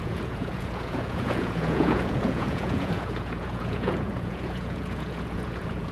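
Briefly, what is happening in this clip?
Steady machinery hum from the helicopter destroyer JS Kaga (DDH-184) as it passes, holding several fixed pitches.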